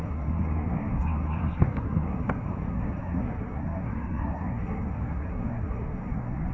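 Steady low wind rumble on the microphone, with one sharp thump of a football being struck about two seconds in.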